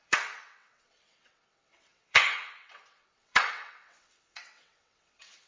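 Sharp knocks on wood: three loud ones, then two fainter ones, as the seat front of a wooden rocking chair is struck by hand to drive its joints onto the side rails.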